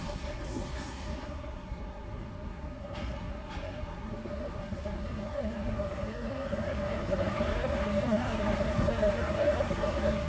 Soundscapes > Urban
Train Passing by in the Train Station
Train passing by while at the platform of Padova railway station
announcement, platform, train, station, field-recording, railway, railway-station